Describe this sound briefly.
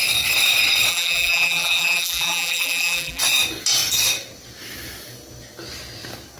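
A utensil scraping and tapping against a ceramic plate as cinnamon sugar is worked off it onto fried plantain slices.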